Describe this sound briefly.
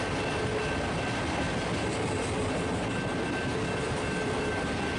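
Freight train autorack cars rolling past: a steady rumble of wheels on rail.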